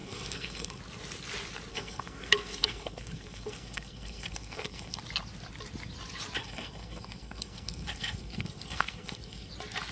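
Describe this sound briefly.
Wet squelching and crackling of hands packing a whole duck with herbs and chillies in a clay pot of broth, with many small clicks and slaps.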